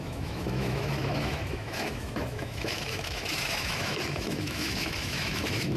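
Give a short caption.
Plastic wrapping and a cardboard box being handled, crinkling and rustling, with scattered clicks and light knocks as the box is opened and the bagged tank inside is touched.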